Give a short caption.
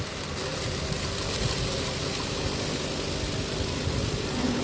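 Vibratory feeder running with a steady hum while grain streams off its tray into a bin with a continuous hiss.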